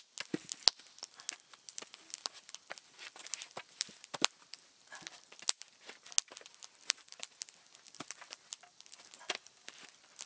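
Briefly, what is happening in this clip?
Logs being shifted and set in place by hand: irregular knocks and thuds of wood on wood, with footsteps and rustling in dry forest-floor litter.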